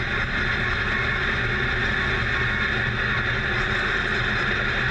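Stock car race car engine running at a steady, moderate throttle, heard from inside the cockpit, with a constant rushing noise over it.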